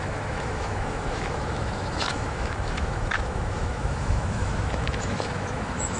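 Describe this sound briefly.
Steady low rumble of road ambience as a police cruiser rolls slowly toward the microphone ahead of the lead runners. A few sharp clicks and brief high chirps sound over it.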